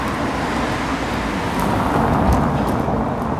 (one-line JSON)
{"title": "leipzig, nachbarschaftsschule in der gemeindeamtsstraße.", "date": "2011-08-31 17:40:00", "description": "vor der nachbarschaftsschule in der gemeindeamtsstraße. startende autos, passanten, schwatzende lehrerinnen.", "latitude": "51.34", "longitude": "12.33", "altitude": "112", "timezone": "Europe/Berlin"}